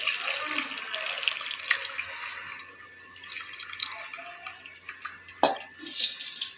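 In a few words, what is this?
pouring liquid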